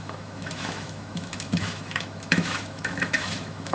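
Hands mixing and tossing sliced daikon radish with chili, ginger and garlic on an aluminium tray. The vegetable pieces make irregular crisp rustling and crunching sounds, several strokes a second apart.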